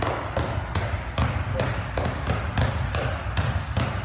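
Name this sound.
basketball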